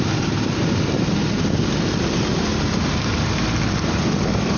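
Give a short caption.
Motorcycle engine running steadily while riding, under heavy wind and road noise.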